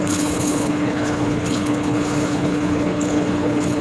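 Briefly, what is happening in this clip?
A steady low electrical hum throughout.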